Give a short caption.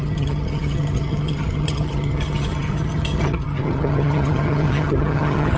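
Steady road and engine noise heard inside a moving car, with a few sharp bangs cutting through.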